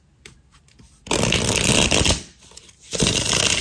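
Tarot deck being shuffled by hand, two bursts of rapid card flicking about a second long each, the first about half a second in and the second near the end.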